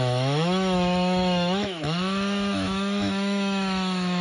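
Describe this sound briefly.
Ported Echo CS-4910 two-stroke chainsaw running at full throttle while cutting through a log.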